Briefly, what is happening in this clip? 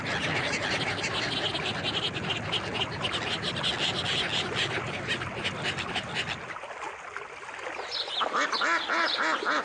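Mallard ducks quacking, many calls in quick succession.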